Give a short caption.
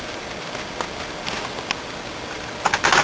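Typing on a computer keyboard: a few scattered key presses.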